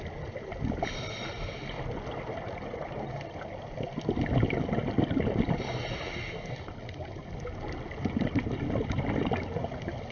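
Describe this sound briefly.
Scuba diver's regulator breathing heard through the underwater camera.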